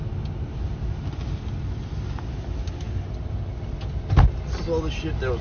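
Steady low rumble of a car heard from inside the cabin, with one loud thump about four seconds in and a voice starting just after it.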